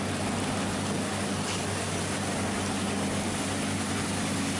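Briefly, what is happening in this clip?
Heavy rain and water noise on a flooded street, an even hiss, with a small pickup truck's engine humming steadily as it drives through the floodwater.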